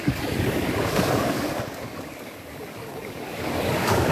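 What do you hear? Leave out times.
Black Sea surf breaking and washing over a shallow stony shore.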